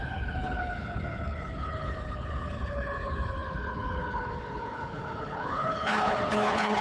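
R160B subway train with Alstom propulsion braking into the station: its motor whine, several tones together, slides steadily down in pitch as it slows. Near the end, as the train halts, a louder mix of hissing and steady humming takes over.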